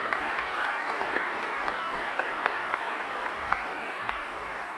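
Audience applauding: a dense patter of many hands clapping that slowly fades toward the end.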